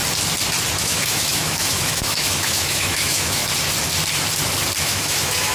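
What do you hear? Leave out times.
Rain falling steadily on garden leaves and a wet paved yard: an even hiss made of countless small drop strikes.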